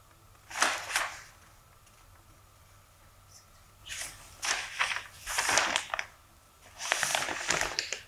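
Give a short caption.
Newspaper pages being turned and handled, the paper rustling and crinkling in a series of short bursts.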